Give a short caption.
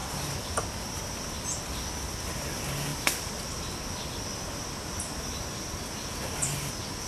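Steady high-pitched drone of forest insects such as crickets.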